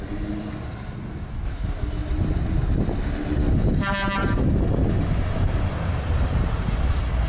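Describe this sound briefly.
Heavy truck engine running steadily.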